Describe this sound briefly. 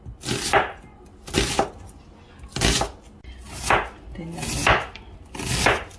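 A kitchen knife chopping on a cutting board: about a dozen separate, unevenly spaced strokes.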